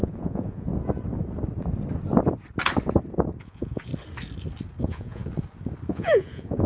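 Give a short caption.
Kick scooter clattering sharply against asphalt several times as the rider spins and attempts a tail whip, over a steady low rumble, with bursts of voices and laughter.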